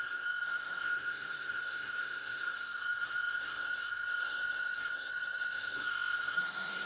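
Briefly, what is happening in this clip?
Model coaxial helicopter hovering at slow rotor head speed: a steady high motor-and-gear whine.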